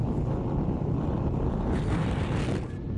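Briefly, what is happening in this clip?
Wind noise on the microphone of a moving vehicle over a steady low rumble of engine and road.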